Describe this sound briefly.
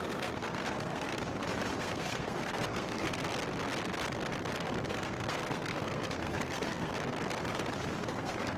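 Train running across a steel truss bridge, heard from an open door: a loud, steady rush of wheel-and-rail rumble mixed with heavy wind on the microphone.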